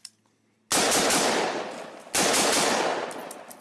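Rifle firing two long bursts of rapid automatic fire, the first starting about a second in and the second right after it, each tapering off.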